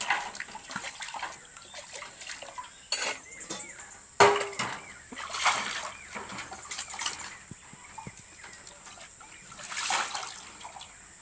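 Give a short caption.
Stainless steel dishes being washed by hand in a basin of water: water sloshing and splashing, with steel bowls and plates clinking together.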